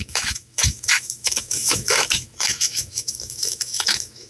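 A paper sticky note being folded and creased by hand: irregular short crinkles and rustles of the paper.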